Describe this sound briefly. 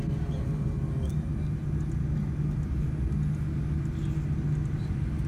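Steady low rumble inside the cabin of a Boeing 787-9 taxiing: its idling GEnx engines and the wheels rolling on the taxiway, heard through the cabin wall.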